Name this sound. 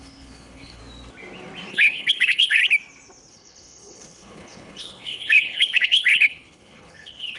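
red-whiskered bulbul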